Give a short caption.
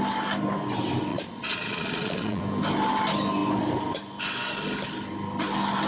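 Powder bag-packing machine with a screw feeder running through its cycle.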